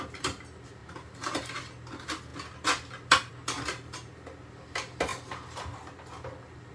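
Metal utensil clinking and scraping against a baking dish and a ceramic plate as a broccoli and cheese bake is served out: a scattered run of light clinks, the sharpest about three seconds in.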